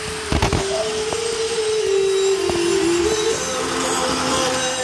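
HO scale diesel locomotive running on the track, its small electric motor and gears giving a steady whine that dips a little in pitch partway through, with a few sharp knocks at the start.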